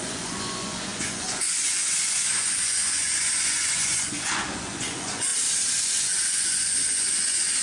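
CNC plasma cutting machine's torch hissing loudly as compressed air and the plasma arc start up. It comes on sharply about one and a half seconds in, breaks off briefly around the middle, then resumes steadily.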